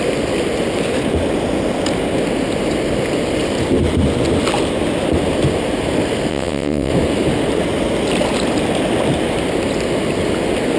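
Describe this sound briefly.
River water rushing and gurgling around a kayak, with scattered short knocks and splashes from paddle strokes against the water and hull.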